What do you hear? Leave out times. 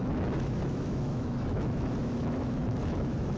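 Cigarette-type offshore powerboat running steadily at high speed, its engine a constant loud hum, with wind buffeting the microphone.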